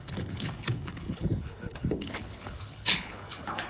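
Scattered clicks, rattles and knocks of handling, with one sharp knock about three seconds in.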